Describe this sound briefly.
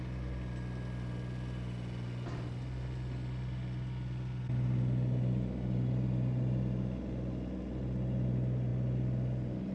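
Kubota BX1850 compact tractor's three-cylinder diesel engine running at a steady speed.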